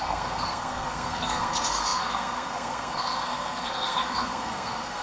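Small garden songbirds calling faintly: short high notes repeated about twice a second, a brief buzzy call about one and a half seconds in, and a short twittering phrase around the middle, over a steady background rush.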